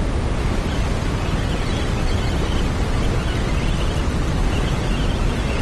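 Steady outdoor background noise with a fluttering low rumble, and faint high wavering chirps over the second half.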